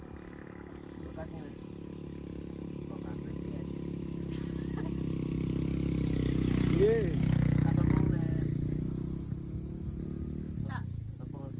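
A motorcycle engine running steadily as the bike approaches, growing louder to a peak a little past the middle and then fading as it passes.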